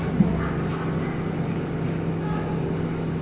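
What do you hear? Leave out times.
Steady low electrical hum, as from a household appliance, with a few soft scuffs and knocks from kittens wrestling on a tiled floor.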